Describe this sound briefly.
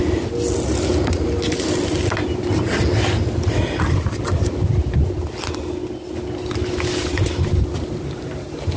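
Hands handling a vinyl sticker and pressing it onto a wooden boat wall: scattered rustles, scrapes and light taps over a steady low hum.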